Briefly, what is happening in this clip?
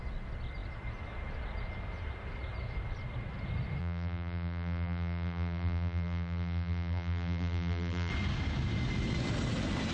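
Boeing 737-800's twin CFM56-7B turbofans at takeoff thrust during the takeoff roll.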